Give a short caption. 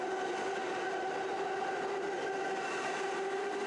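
Subway train pulling out: its traction motors whine, rising in pitch as it accelerates, over a steady rumble of wheels on rail, with a brief high wheel squeal.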